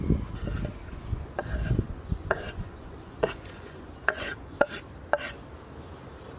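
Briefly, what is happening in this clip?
Kitchen knife chopping fresh herbs on a wooden cutting board.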